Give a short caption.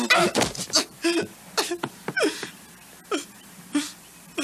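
A man sobbing and crying out in short, loud bursts with cough-like gasps between them.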